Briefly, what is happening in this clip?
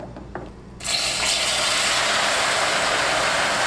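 Cooking at the stove: a ladle and spatula knock and scrape against a steel pot and a nonstick frying pan, in scattered clicks.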